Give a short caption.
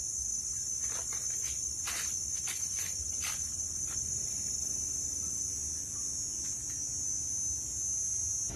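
Steady high-pitched chirring of insects.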